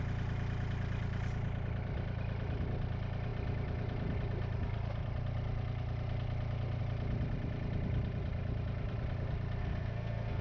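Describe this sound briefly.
Kubota L2501 tractor's three-cylinder diesel engine running steadily while working the front loader to lift and carry a square hay bale.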